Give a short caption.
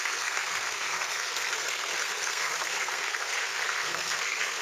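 Crowd applauding: a faint murmur.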